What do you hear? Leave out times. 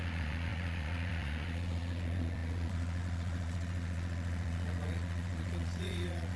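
Semi truck's diesel engine idling steadily, a deep even rumble.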